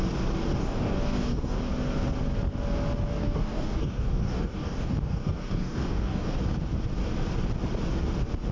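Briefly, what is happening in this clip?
Cabin noise of a 2011 Honda Civic Si at speed on a wet track.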